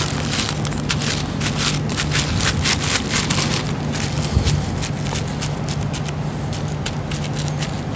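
Thin plastic sheet crinkling and rustling in many short crackles as hands press and smooth it down over soft food. A faint steady low hum runs underneath.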